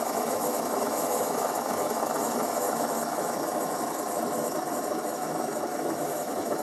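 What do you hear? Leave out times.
SK Mixer SK-10 tabletop mixer running with its wire whisk spinning in an empty stainless-steel bowl.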